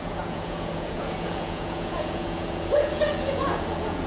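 Steady low hum of a stationary diesel train idling beside the platform, with a brief yelp about three seconds in.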